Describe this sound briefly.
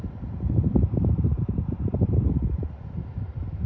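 Winix PlasmaWave air purifier's fan blowing, its outlet air stream buffeting the microphone held at the grille as an uneven low rumble.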